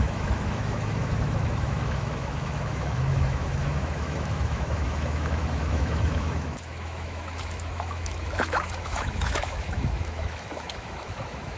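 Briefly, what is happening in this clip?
Shallow mountain stream running and babbling over rocks.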